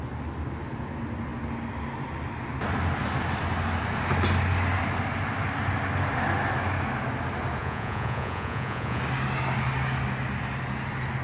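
Steady low mechanical hum with a background rumble, growing louder about two and a half seconds in.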